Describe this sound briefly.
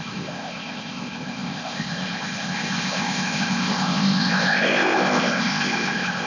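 Motor vehicles passing by.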